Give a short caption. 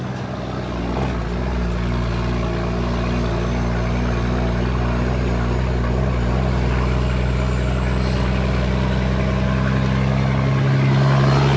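Cummins ISX diesel in an International ProStar truck running under load while driving.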